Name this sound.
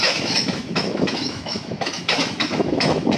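freight train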